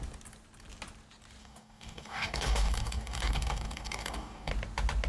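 Keys on a computer keyboard being tapped repeatedly and rapidly while the PC boots, to enter the BIOS setup menu. The taps come in clusters, the loudest and densest about halfway through.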